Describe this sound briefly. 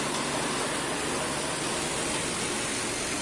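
Shanbao PE 250×400 jaw crusher running and crushing rock: a loud, steady, dense clatter of stone breaking between the jaws.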